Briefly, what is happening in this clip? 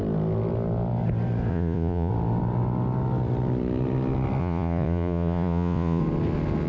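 Several small pit bike engines racing together, their pitches overlapping and rising and falling as the riders rev up, shift and back off.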